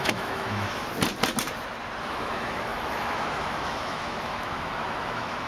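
Tailgate latch of a 2003 Chevrolet Avalanche clicking twice as the handle is pulled, then a few sharp clunks about a second in as the tailgate drops open.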